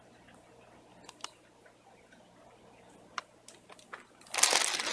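Plastic fish-shipping bags being handled: a few faint clicks and rustles, then from about four and a half seconds in a loud, continuous crinkling of the plastic bag.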